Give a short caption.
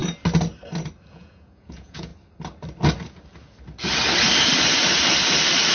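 A few knocks and taps.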